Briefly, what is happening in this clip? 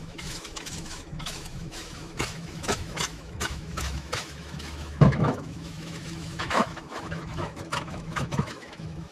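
Irregular rustling and snapping of pulled weeds and plant stems, with scattered sharp knocks and clatters as debris is handled and pushed into a galvanised metal bin.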